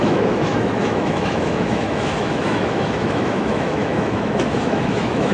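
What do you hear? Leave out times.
Freight train cars rolling past at close range: a steady rumble of wheels on rail with a continuous clickety-clack, as flatcars give way to tank cars.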